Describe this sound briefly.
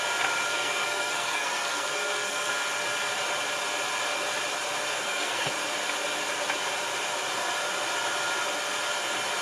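Electric meat grinder's motor running steadily under load, a continuous whine, as it pushes sausage meat through the stuffing tube into the casing. A few faint ticks come through now and then.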